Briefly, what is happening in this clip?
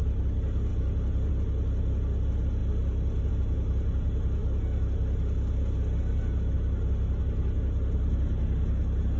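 Diesel engine running at a steady idle, heard as a low rumble from inside a log truck's cab during loading.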